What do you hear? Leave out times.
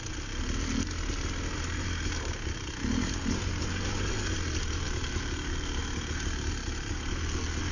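Off-road motorcycle engine running as the bike rides a rough dirt singletrack.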